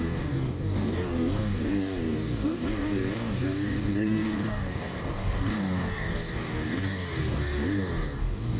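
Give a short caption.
Yamaha YZ250 two-stroke dirt bike engine heard on board while riding, revving up and dropping back again and again with the throttle and gear changes.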